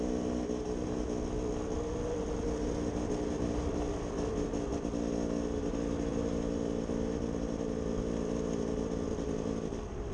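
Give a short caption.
Engine of a trail vehicle running at a steady cruise.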